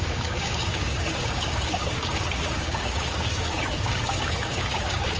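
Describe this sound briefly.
Water cascading down a waterfall and through a meandering stream, a steady, even sound with no breaks.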